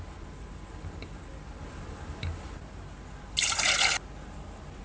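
Cooked prawns being set into a serving bowl with a few soft wet taps, then a spatula scraping a load of coated prawns and grated coconut off into the bowl in one short wet scrape about three and a half seconds in. A sharp knock, the loudest sound, comes just before the end.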